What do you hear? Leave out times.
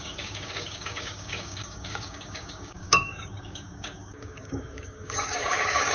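Hot used cooking oil sizzling and bubbling in a pot as it is cleaned with water and cornstarch.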